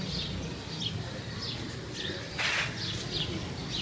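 Birds chirping repeatedly in short high notes over a low background hum, with one brief loud rush of noise about two and a half seconds in.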